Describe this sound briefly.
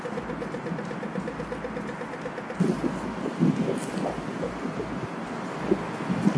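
Steady street traffic noise, with foil wrapping rustling as a burrito is unwrapped and bitten into.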